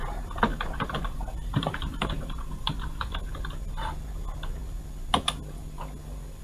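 Computer keyboard keys clicking as a word is typed: a quick, uneven run of keystrokes for a few seconds, then a single louder keystroke about five seconds in.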